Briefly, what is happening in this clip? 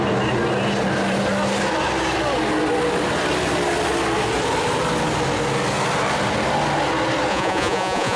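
Dirt Super Late Model race cars' V8 engines running hard around a dirt oval, several cars together in a steady loud din whose pitch rises and falls as they pass.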